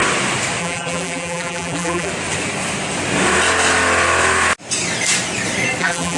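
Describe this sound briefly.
Street ambience of traffic noise and indistinct voices, in several short stretches joined by abrupt cuts.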